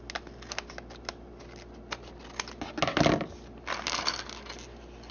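Scissors snipping across the top of a shiny foil Lego minifigure blind bag, a few short clicks, then the packet crinkling and rustling as it is pulled open by hand, loudest about two and a half seconds in.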